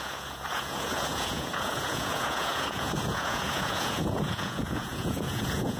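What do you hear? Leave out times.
Wind rushing over the microphone during a downhill ski run, with skis scraping over hard-packed snow; the hiss swells and fades from turn to turn.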